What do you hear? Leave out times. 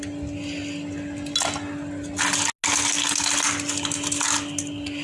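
A few clinks of ice cubes dropping into a glass blender jar of banana milkshake, over a steady low hum.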